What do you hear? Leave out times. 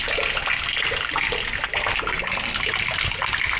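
Steady rain falling: a continuous hiss thick with the patter of many small drops.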